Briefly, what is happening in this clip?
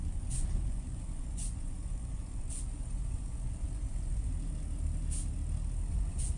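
TCV Karat city bus engine running under way, heard from inside the cabin, its low drone stepping up and down in pitch several times; the uploader calls its sound extremely faulty.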